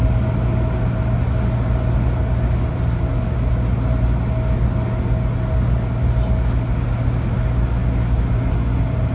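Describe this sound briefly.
Cabin noise of an MTR Airport Express Adtranz-CAF A-Train running at speed.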